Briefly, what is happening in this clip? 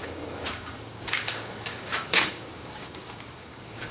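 Scattered light clicks and rustles from hands handling chicken wire on a wooden frame, about a dozen short sounds.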